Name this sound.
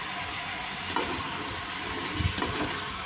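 frying vegetables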